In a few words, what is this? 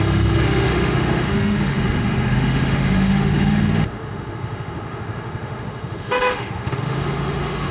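vehicle horn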